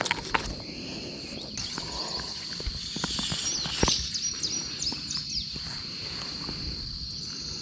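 Riverside ambience: a steady high-pitched insect drone with clusters of short bird chirps, mostly around three and a half to four and a half seconds in and again near the end. Light clicks and knocks from fly-fishing gear being handled are scattered through it.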